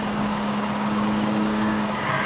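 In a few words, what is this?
car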